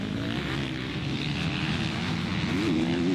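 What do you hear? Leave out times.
Motocross bike engines revving and falling off as the riders brake and accelerate through dirt corners, more than one bike at a time, the pitch rising and dropping again and again.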